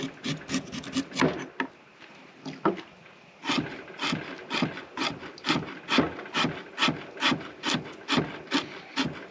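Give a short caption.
A chef's knife on a wooden cutting board: a few sharp knocks and scraping strokes as vegetables are cut and a carrot is peeled with the blade.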